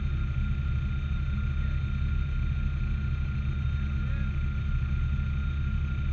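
Bell 206A helicopter's Allison 250 turbine engine and rotor running steadily on the ground, heard inside the cabin: a heavy low rumble under a steady high turbine whine.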